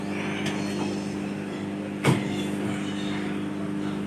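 Kenstar KJ20CBG microwave oven running at full microwave power, a steady hum. A single sharp knock sounds a little over two seconds in.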